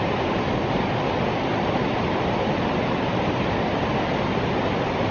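Water released from a dam during a flush discharge: the jet from the outlet and the flow pouring over the weir below, a loud, steady rush of falling water.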